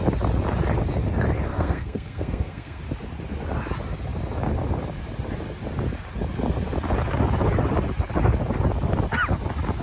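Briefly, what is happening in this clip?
Blizzard wind buffeting the microphone in uneven gusts, with cars driving through slush on the snowy road.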